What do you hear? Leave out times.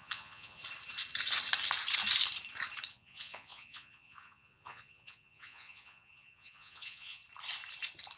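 Baby long-tailed macaque giving high-pitched squealing cries in several short outbursts, over a steady high insect drone.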